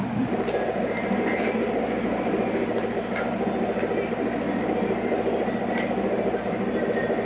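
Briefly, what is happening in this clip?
Steady low mechanical hum in the room, with a few faint clicks and crinkles from a clear plastic food container being handled and slices set down on a ceramic saucer.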